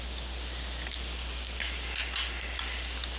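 A few faint, short clicks and taps of small tools being handled and set down, over a steady low electrical hum.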